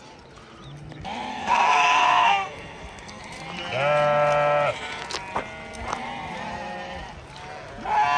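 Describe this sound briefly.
Several sheep bleating one after another.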